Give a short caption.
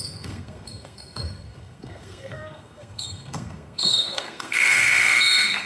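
Basketball game sounds in a gym: the ball dribbling and bouncing on the hardwood court, sneakers squeaking and voices calling out, all echoing in the hall.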